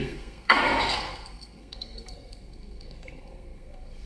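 A sudden short rasping noise just under a second in, the loudest sound here, then a few light glassy clinks as a metal test tube holder is clamped onto a glass test tube.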